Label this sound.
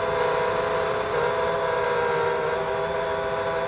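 hum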